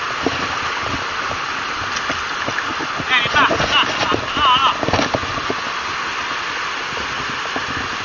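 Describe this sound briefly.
Steady rush of river water running over rocks and rapids.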